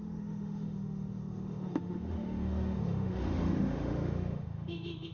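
A motor vehicle's engine running close by, growing louder to a peak about three and a half seconds in and then fading away, with one sharp click about one and a half seconds in. A short wavering call comes in near the end.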